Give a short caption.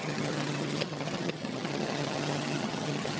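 Helicopter engine and rotor running steadily in flight, heard from inside the cabin.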